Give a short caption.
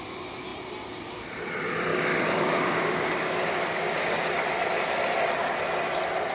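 G-scale model train rolling past: the MTH GE Dash 8-40C locomotive's drive and the hopper cars' wheels rattling and whirring on the rails.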